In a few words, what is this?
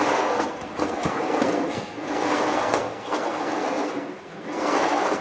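trolley wheels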